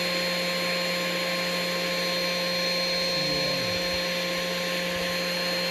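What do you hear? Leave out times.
A machine running steadily: an even whirring noise with a constant low hum and a few fixed higher whining tones, unchanged in level and pitch.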